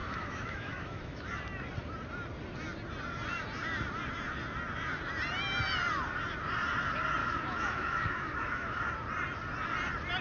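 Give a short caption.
Many birds calling at once in a dense run of short, overlapping cries.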